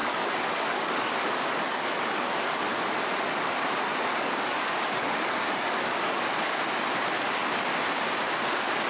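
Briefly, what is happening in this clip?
Mountain torrent rushing and splashing over rocks in small cascades.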